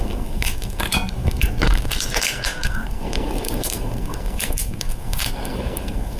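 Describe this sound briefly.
Raw spiny lobster being eaten: shell crackling as pieces are picked and pulled off by hand, with biting and chewing of the tender raw meat. Many sharp clicks and crackles, coming in irregular clusters.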